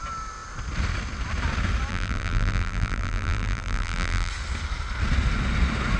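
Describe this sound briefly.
Heavy wind noise buffeting the microphone of a moving car.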